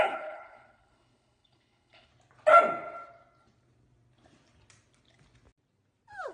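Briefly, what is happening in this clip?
Labrador retriever barking in short sharp barks.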